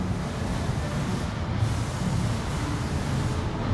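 Steady machine-shop background noise: an even hiss with a low hum underneath.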